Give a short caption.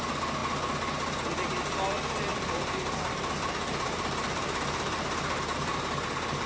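Swaraj 744 XT tractor's three-cylinder diesel engine idling steadily.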